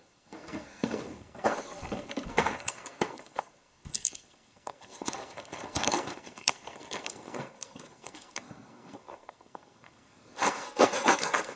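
Blister-card toy packaging being handled and torn open: irregular crinkling, rustling and small clicks, louder near the end.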